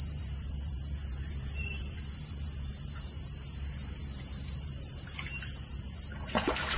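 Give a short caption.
Steady, high-pitched chorus of insects shrilling without a break.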